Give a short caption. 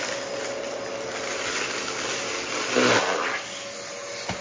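Dyson DC14 upright vacuum running with a steady hum, its brushroll crunching and rattling as it picks up small scattered debris from carpet and concrete.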